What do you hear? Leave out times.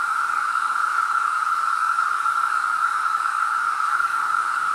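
Chorus of Brood II periodical cicadas (Magicicada): many males calling together in one continuous, steady drone at a single pitch.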